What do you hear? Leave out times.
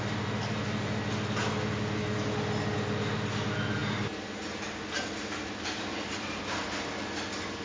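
Steady machinery hum over a constant hiss inside a pig shed.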